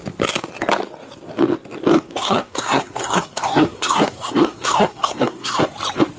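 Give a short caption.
A person biting and chewing thin, crisp brown snack sheets.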